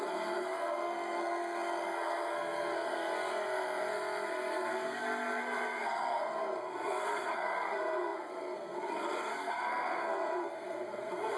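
Dodge Charger V6 engine revving hard with a deep V8-like note: it holds a steady high rev for about five seconds, then revs up and down repeatedly, heard through a TV's speakers.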